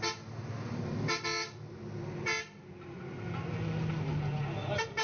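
Bus horn sounding in short toots, about six of them, some in quick pairs, over the bus engine's low running hum.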